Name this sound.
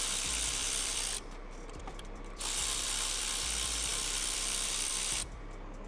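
cordless ratchet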